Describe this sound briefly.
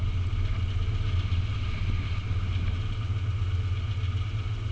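Engine idling with a steady low drone, and a few short sharp knocks.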